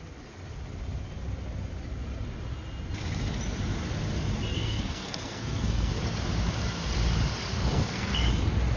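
Road and traffic noise from the open top deck of a moving double-decker bus: steady engine rumble with a hiss of tyres and wind that grows louder about three seconds in. A few brief high beeps from traffic horns in the second half.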